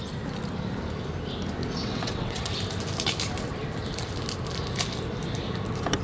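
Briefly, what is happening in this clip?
Scattered rustling and crackling clicks.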